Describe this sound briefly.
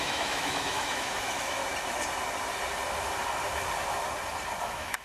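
Express train's passenger coaches passing at speed.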